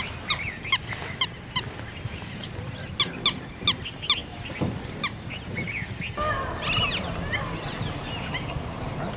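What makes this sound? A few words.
animal call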